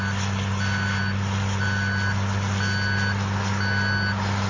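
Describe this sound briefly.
2004 CAT 825G Series II soil compactor reversing.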